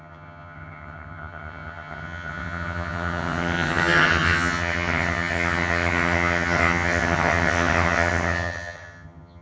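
Amtrak passenger train of stainless-steel Amfleet coaches passing at speed. It builds as it approaches, is loud for about five seconds as the cars go by, then drops away sharply near the end.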